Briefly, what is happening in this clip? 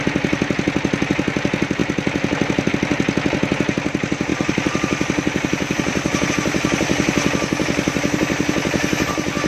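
Table circular saw running steadily while ripping planks of waru wood, the blade's cutting noise over the even, fast beat of the engine that drives it.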